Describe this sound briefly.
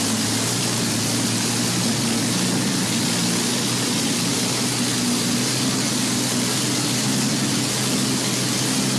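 Rolls-Royce Merlin 27-litre liquid-cooled V-12 aero engine running loud and steady on a test stand, exhausting through short open exhaust stubs.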